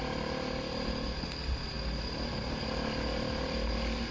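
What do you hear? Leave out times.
Motorcycle engine running under way.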